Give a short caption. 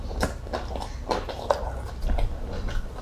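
Close-up mouth sounds of a person biting and chewing a flatbread topped with shredded meat floss and melted cheese: a steady run of crunches and wet clicks.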